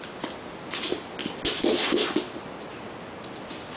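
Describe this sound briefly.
An adult pug and a pug puppy play-fighting: irregular scuffles, knocks and scrabbling of paws and claws on a wooden floor, mixed with the dogs' own breathy play noises.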